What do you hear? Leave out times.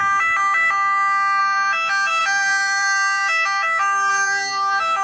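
Italian ambulance's two-tone siren, alternating between two steady pitches as the ambulance approaches and passes.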